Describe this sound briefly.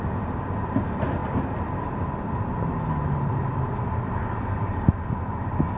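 Airbus A330-300's Rolls-Royce Trent 700 engines running with a steady whine as the jet lines up.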